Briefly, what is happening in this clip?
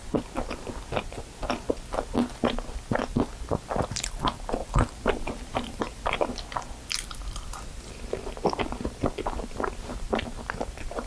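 Close-up chewing of cream puffs topped with whipped cream and chocolate chips: a dense run of wet mouth smacks and clicks with small crunches.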